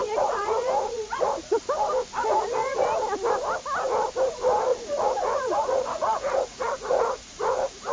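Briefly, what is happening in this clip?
A yard of sled dogs barking and yelping all at once, a dense, unbroken chorus of many overlapping voices.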